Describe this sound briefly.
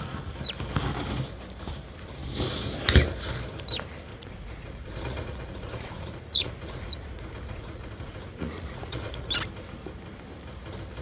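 A litter of young pet rats shuffling and grooming in shredded paper bedding. The rustling is steady, with scattered sharp clicks and a few brief high squeaks.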